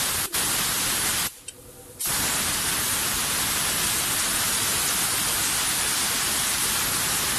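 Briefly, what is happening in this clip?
Loud hissing blast of pressurised spray aimed at the diesel injection pump's front housing around the shaft seal. It comes in a few short trigger bursts, stops briefly.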